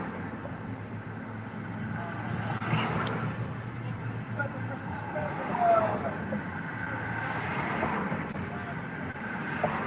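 Steady low hum of a car heard from inside its cabin, with faint voices now and then.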